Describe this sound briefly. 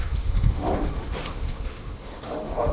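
Golden retriever moving about and sniffing on pavement, with a few irregular noisy bursts from the dog and footsteps.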